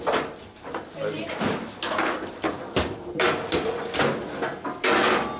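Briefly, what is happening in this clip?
Table football in fast play: an irregular run of sharp clacks and knocks as the ball is struck by the rod-mounted player figures and bangs against the walls of the table.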